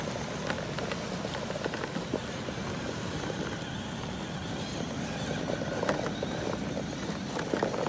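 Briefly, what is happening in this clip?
Electric RC rock crawler grinding slowly up sand and rock.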